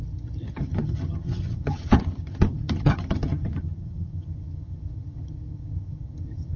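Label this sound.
knocks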